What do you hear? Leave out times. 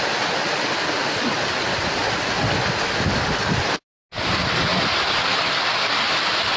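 Waterfall water pouring into a granite pool, a steady rushing hiss.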